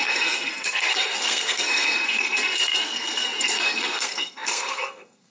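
Stainless steel cups shuffled quickly across a wooden floor, scraping and clinking against the floorboards and each other. The shuffling stops abruptly about five seconds in.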